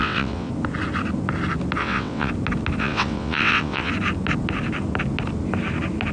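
A plastic stylus tip tapping and sliding on a tablet's glass screen as words are handwritten: irregular sharp ticks, about two a second, with short scratchy strokes between them.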